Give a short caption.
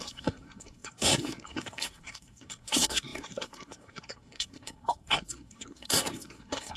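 Close-up eating sounds of pad thai, stir-fried rice noodles: irregular chewing with scattered short clicks and smacks.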